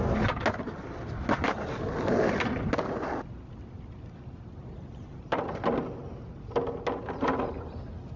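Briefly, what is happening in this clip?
Skateboard wheels rolling on pavement, with a series of sharp clacks from the board hitting the ground.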